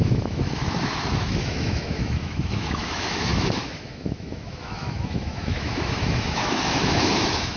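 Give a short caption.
Small sea waves washing onto a sandy shore.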